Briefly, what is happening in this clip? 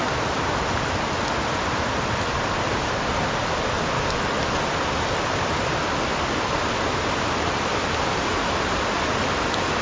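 A river in full spate.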